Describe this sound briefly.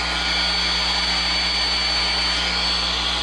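Small handheld blow dryer running steadily: a constant rush of air with a thin, high whine over it.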